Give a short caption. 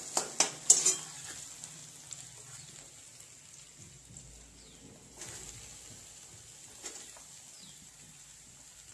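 A metal spoon stirring and scraping onion, cumin and ginger-garlic paste frying in a little oil in a metal kadai: a fast run of clicks against the pan over a light sizzle.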